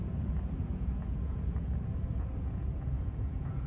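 Steady low outdoor rumble, like wind on the microphone, with faint scuffs of footsteps on a sandy trail.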